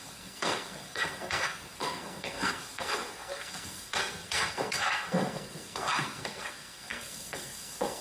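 A utensil scraping and tapping in a skillet of browning ground chuck and chorizo as it is stirred and broken up, in irregular strokes about two a second, over a light sizzle from the simmering meat.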